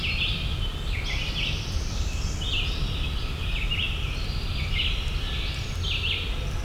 Soundscapes > Nature
AMBForst-Summer Morning Hiking Trail in National Forest, birdsong, passing hiker, 9AM QCF Mammoth Cave Sony M10
A Hiking Trail in Mammoth Woods National Park, Summer Morning, 9AM, birdsong, passing hiker.
bird, birds, birdsong, field-recording, forest, nature, summer, woods